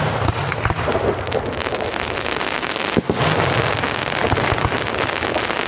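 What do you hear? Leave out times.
Aerial fireworks display: a continuous barrage of shell bursts and dense crackling stars, with many sharp bangs.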